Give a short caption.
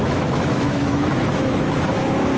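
Chevy pickup truck's engine running under load as it pushes through deep floodwater, its pitch wavering up and down with the throttle, over the churn and splash of water around the wheels.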